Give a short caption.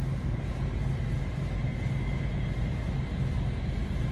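Ship's engine running steadily with a deep, even rumble and a faint high whine over it during unmooring.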